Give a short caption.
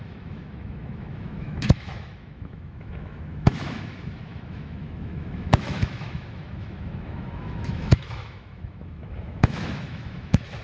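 Fireworks display.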